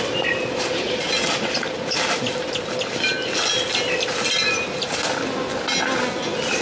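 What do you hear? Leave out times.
Dry-forest ambience: a steady insect hum under scattered bird chirps.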